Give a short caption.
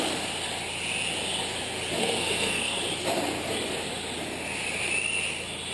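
Several electric 4x4 short course RC trucks racing on a clay track. Their motors whine, rising and falling as they accelerate and brake, over steady tyre and drivetrain noise, with occasional sharp knocks from landings or hits on the track barriers.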